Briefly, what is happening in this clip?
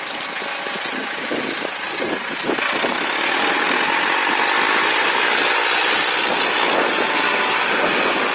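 Diesel engine of a wheel loader running as it pushes snow with a pusher box.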